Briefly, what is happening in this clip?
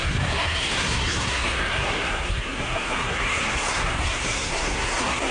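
Gusty wind buffeting the microphone over water rushing past the hull of a sailing yacht under sail.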